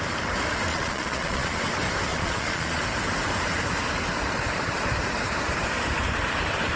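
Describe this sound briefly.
River water rushing through white-water rapids: a steady, even rushing noise with a low rumble underneath.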